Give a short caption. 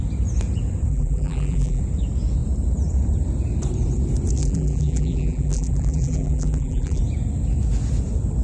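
Outdoor field ambience: a steady high-pitched insect trill with scattered bird chirps over it, and a louder low rumbling noise on the microphone.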